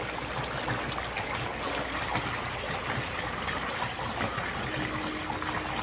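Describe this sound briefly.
Steady trickling, running water in a concrete fish-farming tank, with a faint hum coming and going.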